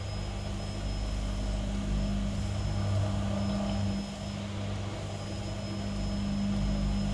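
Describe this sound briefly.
Gorenje WA65205 front-loading washing machine in its final spin with a king-size duvet, on an 800 rpm programme: a steady motor and drum hum with a faint high whine that comes and goes.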